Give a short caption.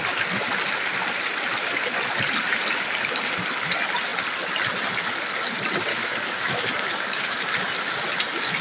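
Shallow rocky stream running over boulders and small cascades, a steady rush of water with fine splashing.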